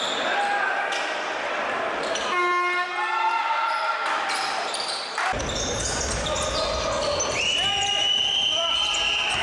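Live game sound from an indoor basketball arena: a ball bouncing on the court amid crowd noise, with short pitched squeaks and calls. The background changes abruptly about five seconds in, and near the end a long, steady horn-like tone is held.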